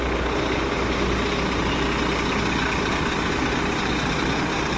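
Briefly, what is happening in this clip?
Scania P400 fire engine's diesel engine idling steadily.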